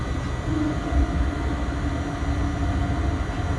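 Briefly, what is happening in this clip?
Cab sound of a Bombardier Traxx BR186 electric locomotive running slowly: a steady low rumble of the running gear with a few sharp clicks from the wheels and cab.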